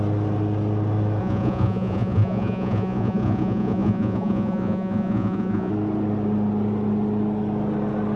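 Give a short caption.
Toro riding lawn mower's engine running at a steady speed as the mower drives across the lawn, a constant hum that holds one pitch.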